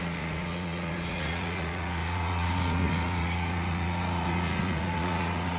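Pan-type concrete mixer's motor running with a steady hum while the empty steel pan is tilted.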